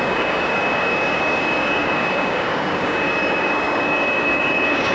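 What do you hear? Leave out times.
CNC lathe running with a superfinishing attachment on its tool post.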